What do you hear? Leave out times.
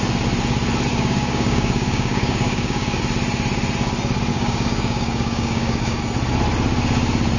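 Engine-driven sawmill saw running steadily, a constant engine drone under the hiss of the blade cutting Merkusii pine, the hiss swelling and easing as boards and logs go through.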